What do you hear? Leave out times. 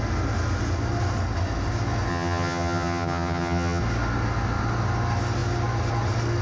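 John Deere X585 garden tractor's engine running at a steady speed under load as the tractor pushes snow with its front plow blade.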